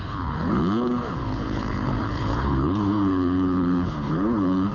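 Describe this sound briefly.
Motocross bike engines racing on a dirt track, the revs repeatedly climbing and dropping with throttle and gear changes.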